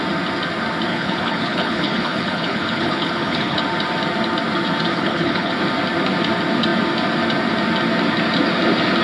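Diesel-electric locomotive engine running steadily at the head of a coal train, getting a little louder near the end.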